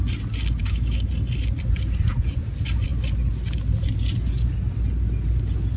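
Light rustling with scattered small crackles over a steady low rumble.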